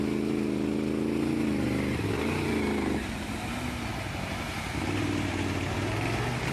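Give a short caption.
Off-road vehicle engine revving as it drives through deep mud.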